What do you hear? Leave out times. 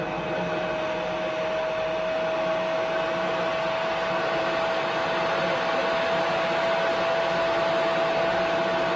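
Cockpit noise of an Aero L-29 Delfin jet trainer in flight: the steady rush of its single Motorlet M-701 turbojet and the airflow over the canopy.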